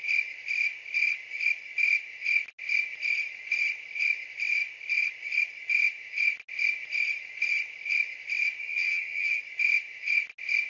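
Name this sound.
cricket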